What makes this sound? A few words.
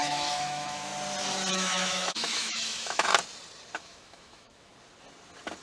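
metalworking tool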